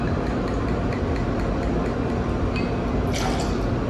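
Liqueur trickling from a bottle into a small metal jigger, faint over steady room noise; about three seconds in, a short splash and clink as the jigger is tipped into a glass mixing glass.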